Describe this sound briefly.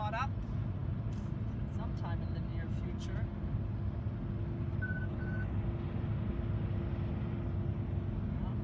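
Steady drone of a semi truck's engine and tyre noise heard from inside the cab at highway speed.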